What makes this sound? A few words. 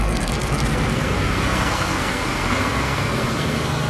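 bus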